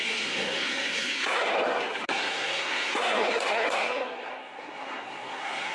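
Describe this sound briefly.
Ice stocks shot down an asphalt lane in a hall: a stock sliding along the surface.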